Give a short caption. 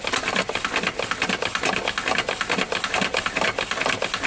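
A Showa-era Nintendo horse-racing game being cranked by hand: the plastic crank mechanism and track clatter in a rapid run of clicks as the horses are driven down their lanes.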